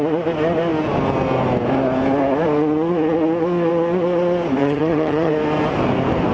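2015 KTM 200 XC-W single-cylinder two-stroke dirt bike engine running hard under way, its pitch dipping and climbing several times as the throttle is worked.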